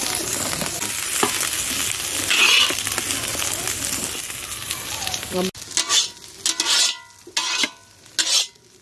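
Metal spatula scraping and scooping stir-fried radish greens out of a hot iron kadhai, with the food still sizzling, and a louder scrape about two and a half seconds in. About five and a half seconds in this gives way to quieter, scattered sounds.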